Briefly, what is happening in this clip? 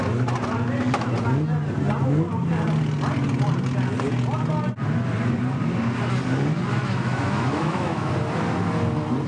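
Several banger-racing cars' engines running and revving together, their pitches rising and falling as the drivers accelerate and lift off.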